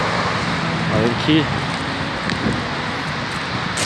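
Steady hum of city street traffic, with a couple of spoken words and one short click in the middle.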